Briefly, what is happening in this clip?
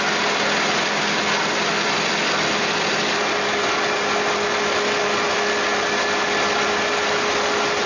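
Claas Lexion 8800 combine harvester at work cutting and threshing wheat.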